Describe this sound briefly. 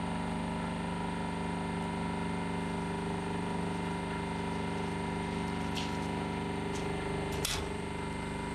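Hydraulic press's pump motor running with a steady hum while the ram crushes an aerosol can of spray whipped cream.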